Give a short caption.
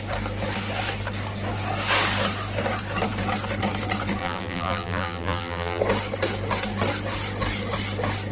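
A metal utensil beating an egg and milk mixture in a bowl, with rapid, steady scraping strokes against the bowl.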